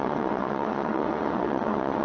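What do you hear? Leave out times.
Interior noise of a 2005 Audi A4 driving: steady road and engine noise.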